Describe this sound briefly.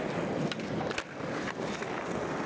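Skateboard wheels rolling over rough asphalt in a steady rumble, broken now and then by sharp clacks of the tail popping and the board landing.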